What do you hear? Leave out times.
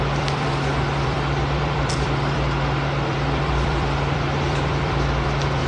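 Room air conditioner running: a steady rushing noise with a constant low hum, and a few faint clicks.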